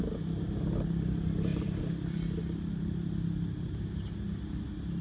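Vehicle engine humming steadily, slowly fading over a few seconds, with a thin steady high tone above it.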